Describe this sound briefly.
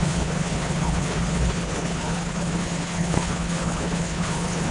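Steady low hum of operating-room arthroscopy equipment.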